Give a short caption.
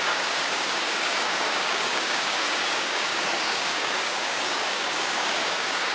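Steady rushing of a waterfall, an even wash of noise with no distinct events.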